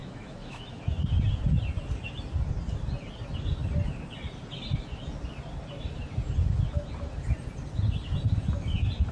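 Small birds chirping again and again, with an uneven low rumble that starts about half a second in.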